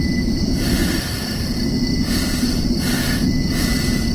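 Low, steady rumbling soundtrack ambience with four short bursts of hissing noise over it, about a second apart, starting about half a second in.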